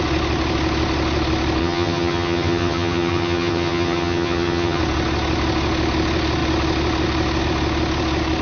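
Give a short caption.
Scania R 450 truck's 13-litre inline-six diesel idling steadily.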